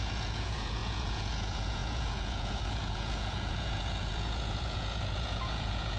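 Combine harvester running steadily while cutting heavy paddy in a low gear: a constant low engine drone with faint higher tones drifting slightly in pitch.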